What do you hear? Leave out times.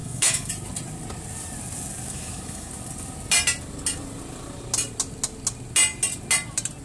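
Metal spatula clanking and scraping against a large flat steel griddle in sharp, ringing, irregular strikes, over a steady sizzle of burger patties and buns frying on the hot plate.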